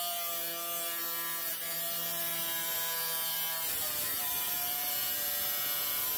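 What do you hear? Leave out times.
Small angle grinder with a cut-off wheel cutting through sheet metal, its motor whine wavering in pitch under load over a harsh grinding rasp.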